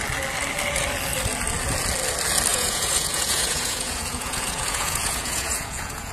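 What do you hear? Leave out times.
Gritty crunching of a plastic toy dump truck's wheels rolling over dry, crumbly dirt.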